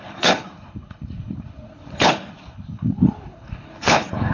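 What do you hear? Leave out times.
Hammer blows on a handled cutting chisel cutting through a steel leaf spring on an anvil.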